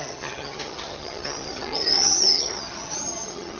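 Birds chirping in short, high, arching calls, loudest a little past the middle.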